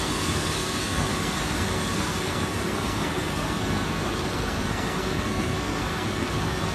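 Wire EDM machine running a cut, a steady hum and hiss with a faint constant tone and no change in level.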